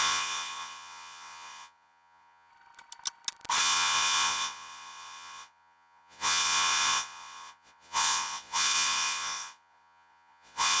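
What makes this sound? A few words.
serger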